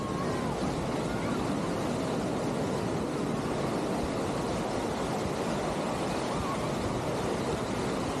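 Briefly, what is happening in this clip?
Ocean surf washing on a sandy beach, a steady unbroken rush, with wind buffeting the microphone.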